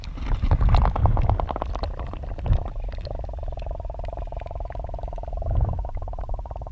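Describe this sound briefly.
Muffled underwater sound from a camera held below the surface.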